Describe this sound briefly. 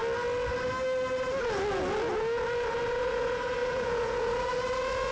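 An FPV racing quadcopter's brushless motors and propellers whining steadily.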